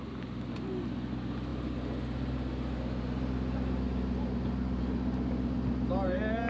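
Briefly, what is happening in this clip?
Lamborghini Urus's twin-turbo V8 running at low speed as the SUV pulls up, a steady low engine note growing louder.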